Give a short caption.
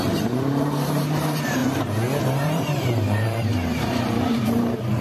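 Off-road buggy engines revving hard and repeatedly, the pitch rising and falling again and again under load as the buggies work through the mud. More than one engine is heard at once.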